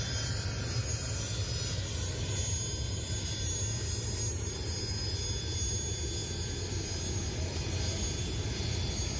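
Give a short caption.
Jet engines of a Sukhoi Su-25 attack aircraft running as it taxis: a steady loud rumble with a high, even whine over it.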